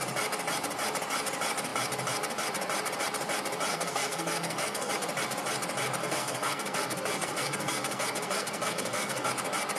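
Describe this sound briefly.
Klopp FWUE8 milling machine running, its Vertex boring head turning the boring bar inside the cylinder bore of a Piaggio scooter engine case as it bores it out. A steady, even machine hum, unchanged throughout.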